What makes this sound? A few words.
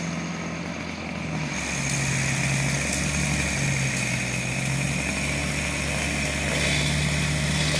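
engine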